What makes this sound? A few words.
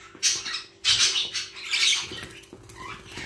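budgerigar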